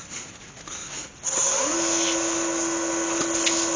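Galaxi DVR wood lathe switched on about one and a half seconds in: its motor whine slides up briefly and settles to a steady hum over a steady hiss as the oak lid spins up for buffing the wax. Faint handling sounds come before it.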